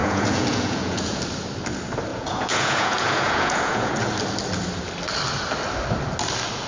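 Plastic table tennis ball bouncing a few times, sharp ringing pings, the two loudest about half a second apart near the middle, with fainter ticks later. The tail of applause fades out at the start.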